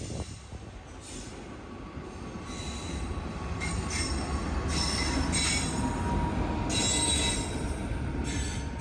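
A WAP-7 electric locomotive hauling Tejas Express coaches passes slowly, its wheels giving a steady low rumble on the rails that grows louder as the locomotive draws level about five and a half seconds in. Repeated short bursts of high-pitched wheel squeal sound over the rumble.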